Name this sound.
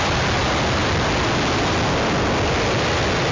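rocket engine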